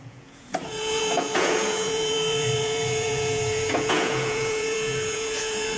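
Two-post car lift's electric hydraulic pump motor starting about half a second in and running with a steady whine as it raises the car, with a few sharp clicks along the way, then cutting off abruptly just before the end.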